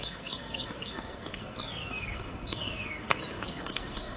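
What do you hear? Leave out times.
A bird singing.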